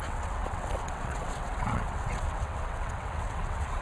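Dogs romping together on grass: soft, uneven paw footfalls and scuffling, over a steady low rumble.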